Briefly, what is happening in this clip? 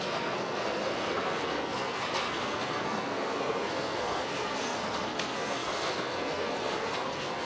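Freight train passing close by.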